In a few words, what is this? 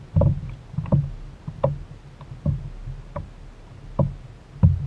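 kayak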